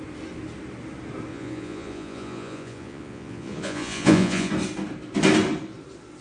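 A steady low hum, broken about four seconds in by two loud knocks with a short rattle, a little over a second apart.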